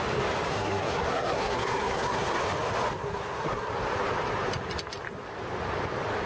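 Wind rushing over the microphone mixed with the steady noise of passing car traffic, recorded while moving along a street. It eases a little about halfway through, and a few brief sharp clicks come just after four and a half seconds in.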